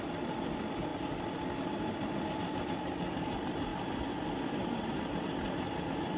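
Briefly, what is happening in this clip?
Wood lathe running steadily while a hand gouge cuts a small spinning wooden piece.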